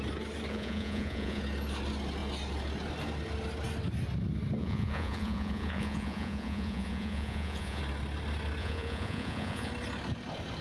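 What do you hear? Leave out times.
Heavy diesel engines of an excavator and a dump truck running steadily, the engine note shifting now and then as they work.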